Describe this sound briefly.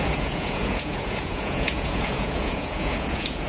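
Steady rain falling on leafy plants: a continuous hiss dotted with many small ticks of individual drops.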